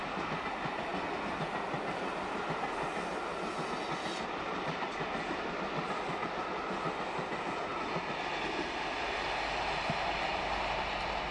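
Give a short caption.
GBRf Class 50 diesel locomotives, with their English Electric 16-cylinder engines, running past with a passenger train.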